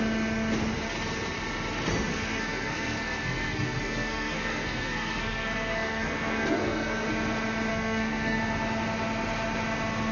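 Small hydraulic cardboard baler running: a steady hum from its electric motor and hydraulic pump, with a light click about two seconds in.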